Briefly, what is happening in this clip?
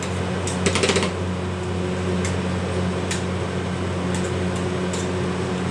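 Metal spatulas rapidly chopping and scraping on the steel cold plate of a rolled-ice-cream machine.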